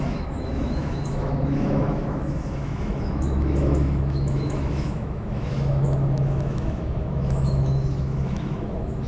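Low, steady drone of a large cargo plane flying high overhead, with small birds chirping now and then.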